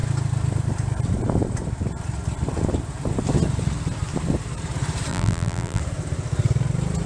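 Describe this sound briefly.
Motorcycle engine of a tuk-tuk running during a ride, rising and falling in pitch several times as it speeds up and slows down.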